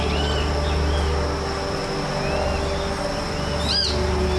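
Great kiskadee calls: a young bird begging for food. Several short, arched chirps come one after another, with a louder, sharper call about three and a half seconds in, over a steady low hum.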